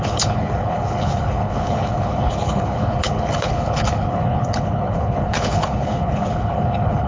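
A few light clicks and taps from handling a plastic snack tray, two of them sharper near the middle, over a steady low hum that drops off near the end.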